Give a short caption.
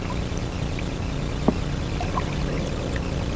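Inflatable kayak paddling on a calm river: water trickling and splashing off the paddle blades.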